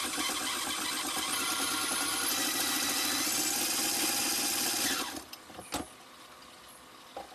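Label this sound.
electric mixer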